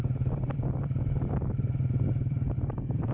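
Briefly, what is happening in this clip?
Motorcycle engine running steadily while riding along a bumpy dirt track, with scattered knocks and rattles over the ruts.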